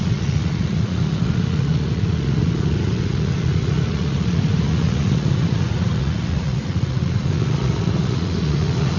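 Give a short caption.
Motorcycle and scooter engines running in a moving column, heard as a steady low engine and road rumble.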